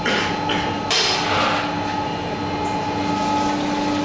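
Ice cream making machinery running with a steady two-note mechanical hum, with metallic clattering and knocks during the first couple of seconds.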